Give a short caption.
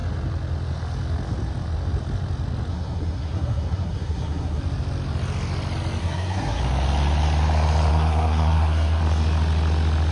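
Cessna 172S Skyhawk's four-cylinder piston engine and propeller running steadily as the plane moves on the ground.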